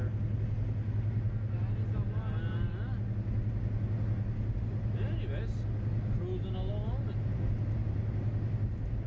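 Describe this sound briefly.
Semi truck's diesel engine droning steadily at highway cruising speed, heard from inside the cab over road noise. Faint voices come and go over the drone.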